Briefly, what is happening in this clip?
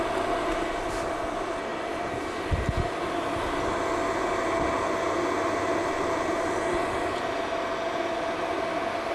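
A fan running steadily.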